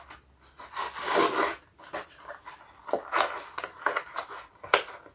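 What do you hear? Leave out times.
A Mattel Mini Racers toy 3-pack being cut and torn open: irregular rasps of tearing card and plastic, crinkling and sharp clicks that come and go in short bursts.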